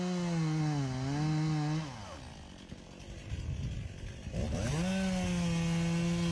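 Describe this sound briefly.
Two-stroke chainsaw running at high revs while cutting into a tree near its base, its pitch sagging and recovering over and over as the chain bites into the wood.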